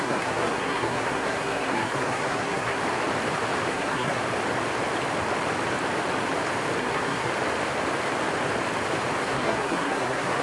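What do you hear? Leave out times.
Water from a broken water main surging up through the street surface and flooding across the pavement: a steady rushing noise.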